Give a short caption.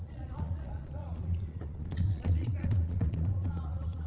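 Basketball being dribbled and bouncing on a hardwood gym floor during a game, with players' and spectators' voices echoing in a large gym.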